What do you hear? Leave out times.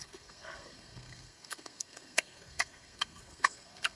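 A series of faint, sharp clicks or taps.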